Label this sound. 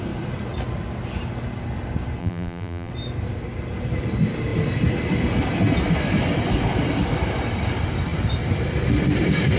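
train bell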